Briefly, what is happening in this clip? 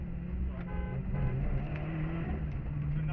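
Subaru Impreza rally car's flat-four boxer engine heard from inside the cabin, revving hard and dropping back again and again through gear changes and corners, over steady road and tyre noise.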